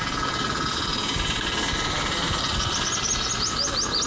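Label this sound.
outdoor ambience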